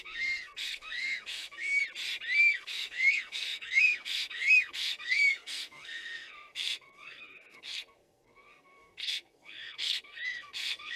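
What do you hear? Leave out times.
Black stork giving its wheezy, whistled display call.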